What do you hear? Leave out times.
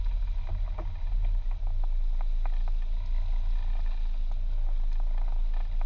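A fishing boat's engine running with a steady low rumble, with scattered light knocks on top.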